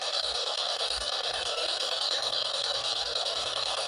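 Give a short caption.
SB-7 spirit box sweeping through radio frequencies, giving out a loud, steady hiss of radio static.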